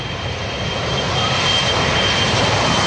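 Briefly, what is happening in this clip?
Jet airliner engines.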